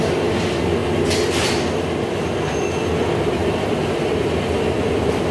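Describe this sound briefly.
Steady loud mechanical hum and rush of a commercial kitchen's running equipment and ventilation.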